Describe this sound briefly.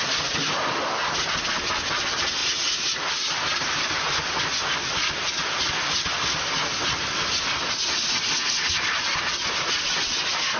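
High-velocity pet dryer blowing a loud, steady rush of air from its hose nozzle into a freshly bathed Sheltie's thick double coat, drying it and blowing out loose undercoat.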